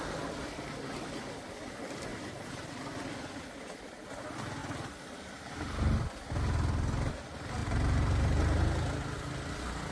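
A motor vehicle's engine running while on the move, with a heavy low rumble that grows louder from about halfway through.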